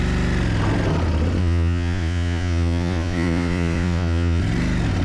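KTM 790 Adventure S parallel-twin engine revving up and down as the bike pulls away from a standstill on a steep gravel climb after a stall, the revs rising and dipping several times under load.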